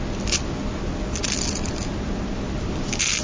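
A Chinese painting brush stroking across paper: three short scratchy strokes, the last, about two and a half seconds in, the loudest, over faint steady room noise.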